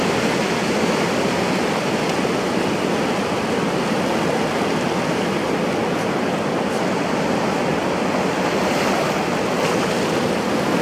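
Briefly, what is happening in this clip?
Ocean surf breaking and washing in the shallows, a steady rushing noise.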